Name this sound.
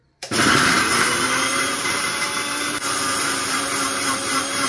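mixer grinder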